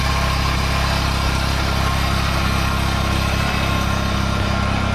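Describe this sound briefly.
Honda EU10i inverter generator's single-cylinder four-stroke GXH50 engine running steadily with a lamp plugged in as load.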